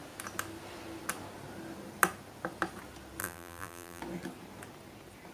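Light, scattered clicks and taps from small parts being handled, about eight or nine in all, with the loudest about two seconds in.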